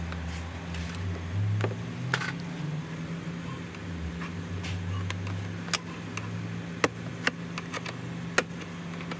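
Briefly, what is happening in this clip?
Plastic door-sill trim being pried off with a screwdriver.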